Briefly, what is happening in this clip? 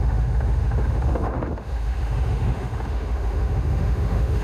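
A 1965 Corvette Sting Ray's 327 cu in, 365 hp small-block V8 running steadily at idle through its factory off-road exhaust, a deep, even exhaust note.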